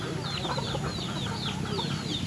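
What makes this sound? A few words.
chicken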